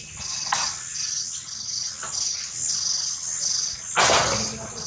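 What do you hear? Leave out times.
Steady high-pitched chorus of insects, a shimmering buzz that pulses continuously.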